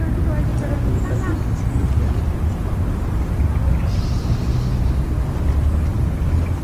Grote Dobbe, Zoetermeer
Water and bird sounds during sound walk
Zoetermeer, The Netherlands, 13 October 2010, ~17:00